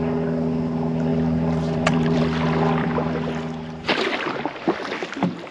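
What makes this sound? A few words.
canoe paddle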